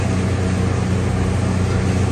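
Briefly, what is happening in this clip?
Steady low mechanical hum with a few constant tones.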